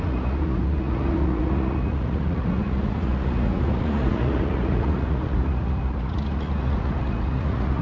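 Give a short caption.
City road traffic: a steady low rumble of cars and buses running on a wide road.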